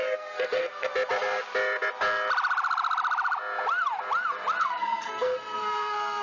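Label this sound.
fire truck siren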